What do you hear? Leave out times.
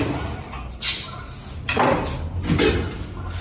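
Irregular knocks and clicks of a steel telescopic drawer slide being handled and positioned against an MDF drawer side.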